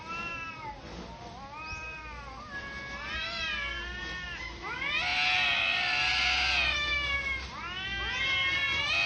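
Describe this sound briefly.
Two domestic cats caterwauling at each other in a fight standoff.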